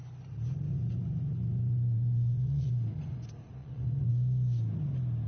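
Nissan 350Z's 3.5-litre V6 heard from inside the cabin, revving up and dropping back twice while driving through deep snow.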